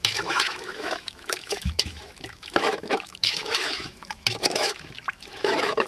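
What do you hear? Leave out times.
Chicken wings in a thin coconut-milk curry being stirred hard with a metal slotted spoon in a metal pot: wet sloshing in several surges, with clicks of the spoon against the pot.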